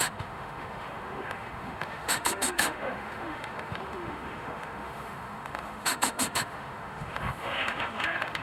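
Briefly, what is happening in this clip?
Distant voices of rugby players and spectators calling across an open pitch.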